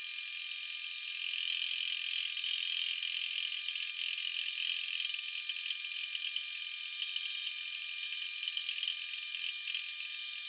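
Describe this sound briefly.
Round-column milling machine running a homemade fly cutter with a carbide insert across the face of a cast-iron Cummins 5.9 exhaust manifold, a steady machining sound with fixed tones.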